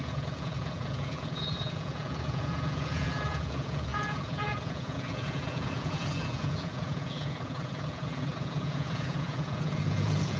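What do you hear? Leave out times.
Steady engine and road rumble of a vehicle moving through city traffic, heard from inside it.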